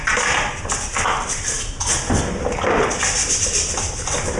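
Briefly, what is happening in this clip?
A brush scrubbing a chainsaw's housing wet with degreaser, in uneven bursts of scratchy strokes.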